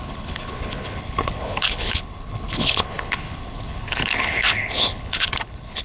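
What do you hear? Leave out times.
Footsteps crunching through deep snow, with twigs and brush scraping and crackling past, in an irregular run of crunches.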